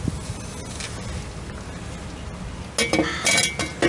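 Stainless steel exhaust Y-pipe clinking and ringing as it is put down on concrete: a short run of sharp metallic clinks about three seconds in, after a quiet stretch with a few faint small knocks.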